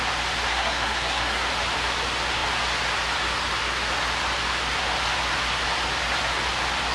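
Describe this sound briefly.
Water splashing and rushing steadily at the surface of a koi pond, with a low steady hum beneath.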